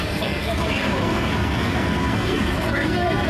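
Chatter of a crowd of people walking, many scattered voices over a steady low rumble.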